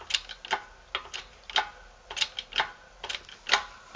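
Rapid, uneven metallic clicking, about three or four sharp clicks a second, from a jack-driven shop press as it works a new main bearing into a Yamaha YFZ450 aluminium crankcase half. The bearing is not yet starting into its bore.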